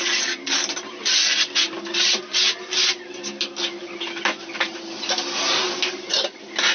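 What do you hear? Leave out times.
Notched trowel scraping through tile adhesive on a concrete floor, spreading and combing it in repeated, uneven strokes.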